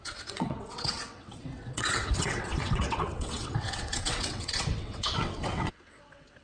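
Vinegar poured from a bottle into a large glass jar of chopped vegetables, faint irregular splashing and trickling with small clicks of the bottle, stopping suddenly about five and a half seconds in.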